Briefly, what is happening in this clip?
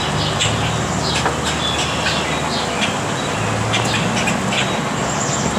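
Wild birds chirping: many short, scattered, faint chirps from several birds, over a low steady hum.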